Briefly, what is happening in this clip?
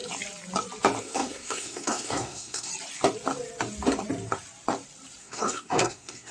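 Metal spatula scraping and clacking against a frying pan as chopped onions, curry leaves and green chillies are stirred and sautéed in sizzling oil. There are irregular clicks throughout.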